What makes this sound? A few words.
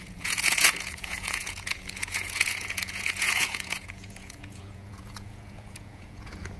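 food wrapper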